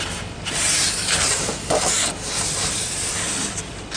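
Paper pages of a large colouring book being turned and smoothed flat by hand: a rustling, rubbing sound of hands sliding over the paper, with a few brief louder swishes.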